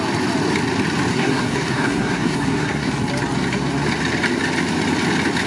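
Kubota DC-105X combine harvester running steadily as it cuts rice, its diesel engine and threshing machinery making a continuous, even rumble.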